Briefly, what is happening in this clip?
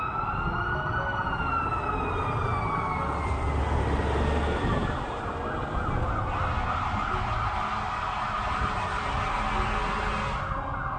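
Fire truck sirens in street traffic.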